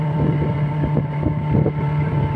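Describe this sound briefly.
A motorboat's engine running steadily, a constant low drone that holds one pitch.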